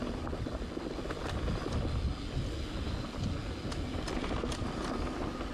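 Mountain bike riding a dirt trail: wind buffeting the microphone over a steady low rumble from the tyres, with frequent sharp clicks and knocks as the bike rattles over bumps.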